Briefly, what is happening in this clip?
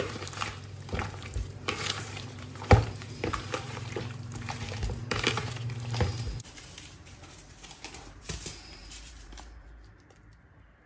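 Soft butter, sugar and egg dough being mixed by hand and with a spatula in a plastic bowl: irregular squishing with knocks and taps against the bowl.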